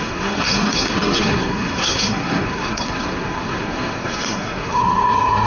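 A few light, sharp clinks and clicks over a steady background rumble; near the end a steady beep-like tone begins.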